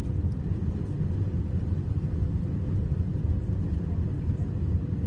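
Airbus A320 cabin noise in descent, heard from a window seat: a steady low rumble of engines and airflow with a faint steady hum.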